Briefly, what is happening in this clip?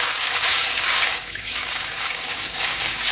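Tap water running into a steel pot of red kidney beans while a hand swishes and rubs the beans to wash them.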